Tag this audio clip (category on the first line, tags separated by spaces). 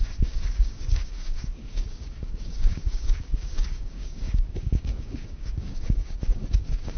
Sound effects > Human sounds and actions
field-recording hand human shaking movement fingers sliding